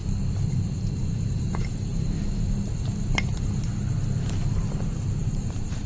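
A smouldering wood-and-charcoal fire giving off thick smoke, with a few faint crackles over a steady low rumble.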